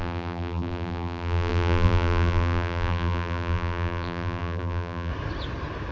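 Outdoor street ambience: a steady hiss of distant traffic with a low rumble underneath, swelling for a second or so about one and a half seconds in.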